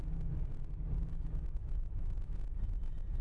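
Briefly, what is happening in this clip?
Inside the cab of a 1998 Georgia Boy Maverick motorhome driving forward on a gravel road: a loud, steady, low engine and road rumble with a dense crackle of small clicks and rattles.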